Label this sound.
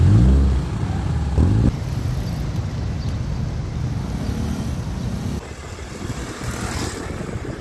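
traffic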